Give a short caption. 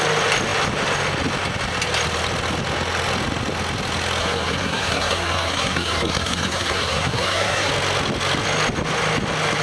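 Farmall tractor engine running steadily at a low, even pitch as it pulls a potato digger.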